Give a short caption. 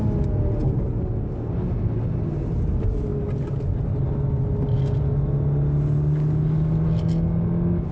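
2014 VW Golf VII R's turbocharged 2.0-litre four-cylinder engine heard from inside the cabin, pulling hard at high speed over steady road and wind noise.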